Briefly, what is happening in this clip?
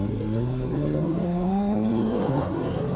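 Twin-turbo C8 Corvette's LT2 V8, through a titanium cat-back exhaust, accelerating away.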